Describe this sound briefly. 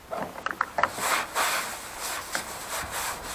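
Handling noise of a plastic shark-fin antenna cover being lifted and worked over a car roof.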